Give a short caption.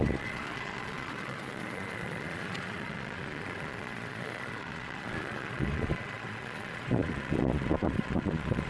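Toyota Tacoma pickup's engine idling steadily.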